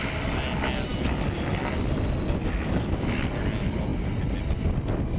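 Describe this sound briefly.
Whiplash 90E radio-controlled helicopter flying.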